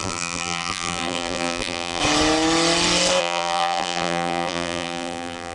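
Honda Civic EG6's four-cylinder engine revving hard on a slalom run, climbing in pitch to its loudest about three and a half seconds in. Then the pitch drops and the sound fades as the car goes past.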